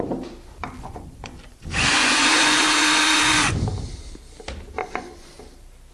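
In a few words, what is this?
cordless drill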